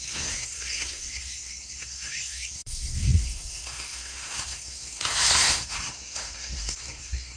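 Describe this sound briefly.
Insects trilling steadily in the woods, a continuous high-pitched chorus.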